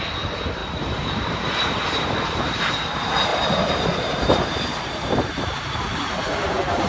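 Airbus A330 twin-engine jet airliner landing: steady jet engine noise with a thin high whine as it passes low and settles onto the runway.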